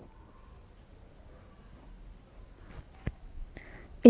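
A steady high-pitched insect trill, faint, with a single soft click a little over three seconds in.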